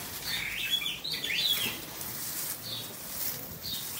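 Small birds chirping: a quick run of short, high chirps with fast pitch slides in the first two seconds, then a few single chirps.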